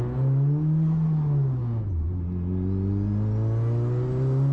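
Turbocharged, engine-swapped Honda Brio accelerating, heard from inside the cabin. The engine note climbs, drops at a gear change about one and a half seconds in, then climbs steadily again through the next gear, with a faint high whine rising along with the revs.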